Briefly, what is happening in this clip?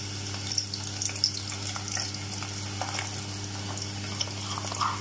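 Sliced onions frying in hot oil in a stainless steel saucepan.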